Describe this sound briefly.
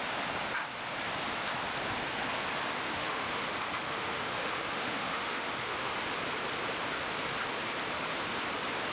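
Steady rushing of water flowing through an ice-passing channel, carrying slabs of ice along.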